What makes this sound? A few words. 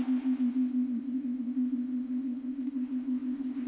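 tone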